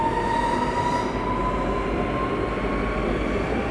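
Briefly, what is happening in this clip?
Singapore MRT Circle Line train heard from inside the carriage while moving: a steady rumble and rail noise, with a whine that glides upward, growing slightly louder through the stretch.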